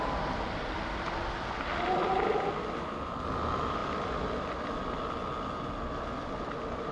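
Sur-Ron X electric dirt bike under way: a steady high whine from its electric motor over a constant rushing noise.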